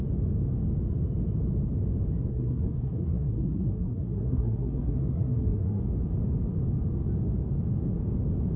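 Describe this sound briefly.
Steady low roar of an Airbus A330-300's cabin in flight: its two General Electric CF6-80E1 turbofan engines and the airflow over the fuselage, heard from a rear economy window seat.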